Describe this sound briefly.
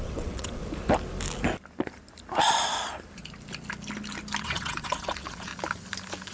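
Close-miked eating sounds of watermelon.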